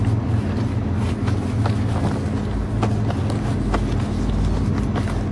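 Clothes being rolled and pressed into a plastic storage basket: soft fabric handling with scattered light taps, over a steady low hum.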